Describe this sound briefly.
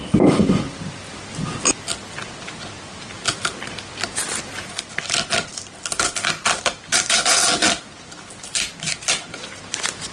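A handheld rotary tool runs steadily against a die-cast metal toy baseplate, its whine wavering slightly in pitch as it bears on the metal.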